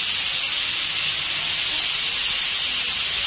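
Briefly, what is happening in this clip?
Aluminium stovetop pressure cooker hissing loudly and steadily as steam escapes from its weight valve while it cooks under pressure.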